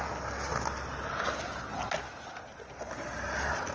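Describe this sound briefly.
Skateboard wheels rolling on the concrete of a skatepark bowl, a rushing roar that swells and fades as the rider carves the walls.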